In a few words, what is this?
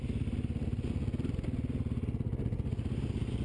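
motorcycle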